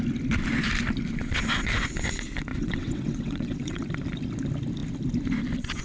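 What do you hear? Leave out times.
Scuba regulator exhaust.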